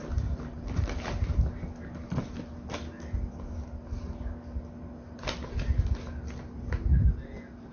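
Paper leaflets and plastic zip bags rustling and crinkling as they are handled, with a few sharp crackles and some soft thumps near the end.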